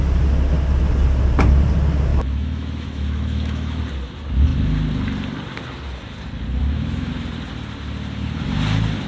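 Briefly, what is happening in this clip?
Vehicle engines running.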